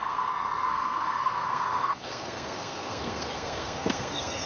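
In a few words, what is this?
woodland ambience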